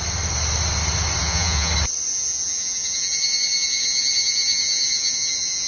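A steady chorus of insects singing, a high shrill drone, with a faint rhythmic pulsing in its upper tones around the middle. A low rumble underneath stops abruptly about one and a half seconds in.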